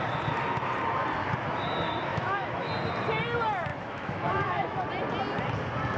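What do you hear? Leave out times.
Busy echoing sports-hall din: many overlapping voices from players and spectators, with volleyballs thudding and bouncing across several courts and short high-pitched squeaks or whistle chirps now and then.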